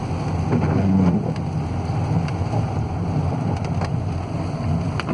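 Car engine and tyre noise on a wet road, heard from inside the cabin while driving in the rain: a steady low rumble.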